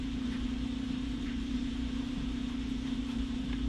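Steady low hum from an unseen machine or appliance, with a few faint small clicks of a screwdriver working the screws of a mini PC's metal chassis.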